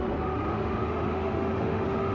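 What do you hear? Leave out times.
Running sound inside a JR 205-series electric train's motor car.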